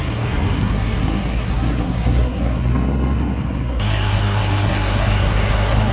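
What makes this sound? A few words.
military vehicle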